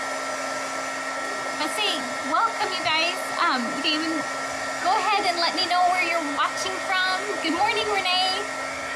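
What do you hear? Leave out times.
Handheld craft heat tool (embossing-style heat gun) switching on and blowing hot air steadily: an even rush of air with a constant motor whine, noisy. It is drying a freshly brushed coat of chalk paint.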